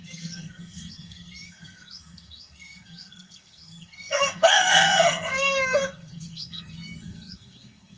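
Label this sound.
rooster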